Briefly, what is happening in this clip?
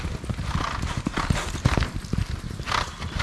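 Hoofbeats of a group of racehorses at exercise, many hooves overlapping in a continuous, uneven run of knocks.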